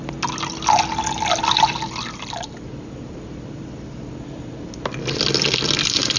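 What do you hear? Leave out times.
Liquid being poured in several bursts.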